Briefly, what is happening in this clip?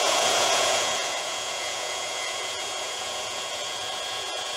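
Milwaukee M18 Fuel Deepcut cordless bandsaw (2729-20) cutting through 1/4-inch-wall steel tube with an 8/10-tooth extreme thick metal blade at its top speed setting.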